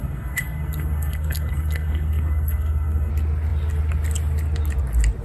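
A cat eating wet food from a plate: irregular small wet chewing clicks and smacks, over a steady low rumble, with a soft thump about five seconds in.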